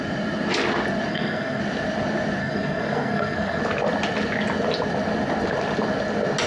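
Salted water at a rolling boil in an aluminium stockpot as a basket of mud crabs is lowered into it, bubbling steadily. A few sharp clinks of the metal basket against the pot, about half a second in and twice near the end.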